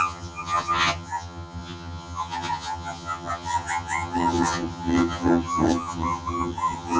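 Young puppies, about 25 days old, whimpering and squeaking in short, high, repeated calls, several a second. Lower-pitched whines join in about halfway through, with light clicks here and there.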